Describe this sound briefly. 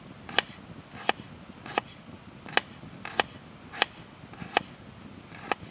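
Kitchen knife slicing vegetables on a wooden cutting board.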